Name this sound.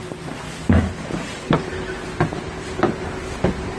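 footsteps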